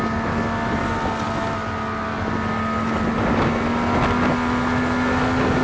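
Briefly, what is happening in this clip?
Yamaha snowmobile engine running hard at speed, its pitch sagging and recovering several times as the throttle eases and opens again.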